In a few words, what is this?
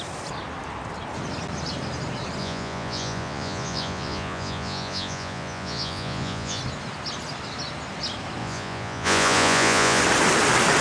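fountain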